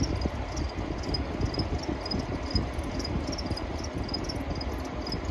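European house crickets chirping, a steady run of short high chirps about twice a second, over a low background rumble.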